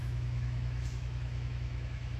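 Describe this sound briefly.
Steady low drone of a running engine, with a few faint ticks over it.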